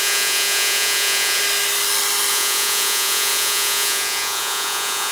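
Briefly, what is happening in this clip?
Small handheld hair dryer switched on and running.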